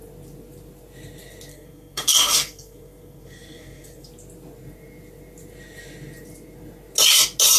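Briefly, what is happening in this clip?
A spoon scraping and clinking against a pan while cooked shrimp filling is spooned out, in short sudden strokes.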